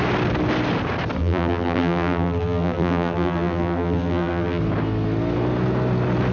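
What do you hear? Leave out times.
Side-by-side UTV engine running hard on and off the throttle, its pitch rising and falling again and again as the revs change.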